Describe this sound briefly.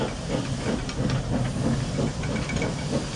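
LB&SCR E4 0-6-2 tank engine No. 473 pulling away with its train.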